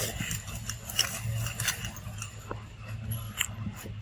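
Leaves and twigs of a small sapling rustling and crackling in short, scattered clicks as baby monkeys climb and pull on it, over a steady low hum.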